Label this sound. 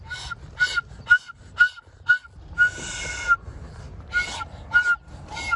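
flute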